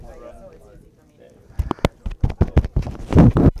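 Microphone handling noise: a clip-on mic being fitted, giving a fast run of knocks and rubbing thumps that starts about two seconds in and grows heavier near the end.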